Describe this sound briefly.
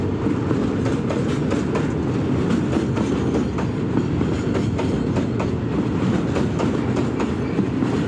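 A freight train of container-carrying flatcars rolling past close by: a steady heavy rumble of steel wheels on rail with many quick knocks as the wheels cross rail joints.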